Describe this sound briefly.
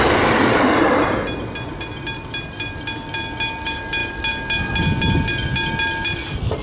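Container freight train passing close: a loud, steady rumble of wheels on rail with some wheel squeal.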